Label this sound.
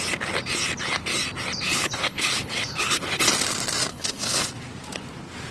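ferro rod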